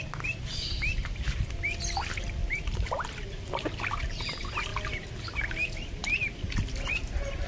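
Young domestic ducklings peeping, short high arched calls every second or so, over a steady low rumble and faint clicks.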